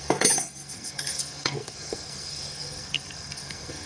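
A metal hand tool clinking against a cast metal pump or compressor housing while its end cover is pried at the seam: one loud ringing clink about half a second in, then a few lighter clicks and small taps.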